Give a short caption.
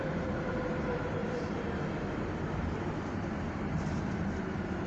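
Madrid Metro Line 2 train running through a tunnel, heard from inside the car.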